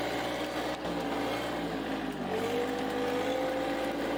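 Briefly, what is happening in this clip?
John Deere 2025R compact tractor's three-cylinder diesel engine running.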